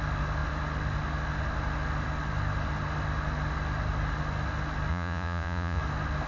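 Steady low hum with a constant hiss over it, unchanging throughout.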